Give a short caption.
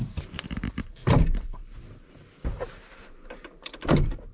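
Gear being handled inside a car cabin while the bed is set up: an uneven run of clicks, knocks and rustles, with a few heavier thuds.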